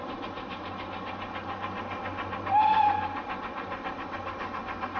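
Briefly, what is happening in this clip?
Steam locomotive hauling a passenger train, its rhythmic exhaust beats growing steadily louder as it approaches.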